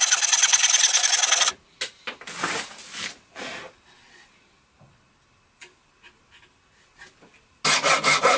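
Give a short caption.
Japanese pull saw cutting a board of torrefied (roasted) wood by hand in quick, even strokes.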